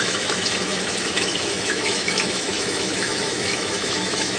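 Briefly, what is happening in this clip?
Home-made Tesla disc turbine built from CDs, running at full throttle on faucet water pressure: a steady rush of water with a low, even hum.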